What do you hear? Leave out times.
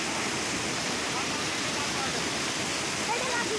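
Floodwater rushing through a breach in an earthen embankment: a steady, unbroken rush of churning muddy water cascading over the broken bank.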